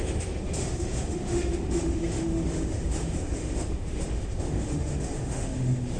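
Interior running noise of a Kyiv-12.03 tram on the move: a steady rumble of wheels and running gear on the rails, with an electric motor whine whose pitch drops a little in the second half.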